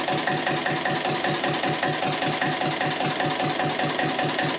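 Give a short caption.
Deutz F1L 514's single-cylinder air-cooled diesel engine running steadily at idle with a rapid, even beat of firing strokes, on its first run after a full rebuild. It runs with no exhaust manifold or silencer fitted.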